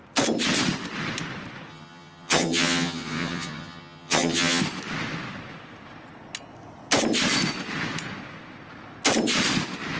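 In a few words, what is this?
rifle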